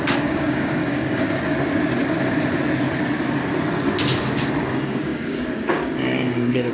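Hauslane UC-PS18-30 twin-blower under-cabinet range hood running on its highest speed, a steady fan hum. Its draw of only about 157 watts on high is, to the owner, a sign that both motors are not running fully. A few short clicks and rustles from handling, the loudest about four seconds in.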